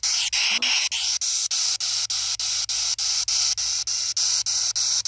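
P-SB7T spirit box radio sweeping through stations: a steady hiss of static chopped about four times a second, over a low hum. A brief louder snatch of sound comes through about half a second in.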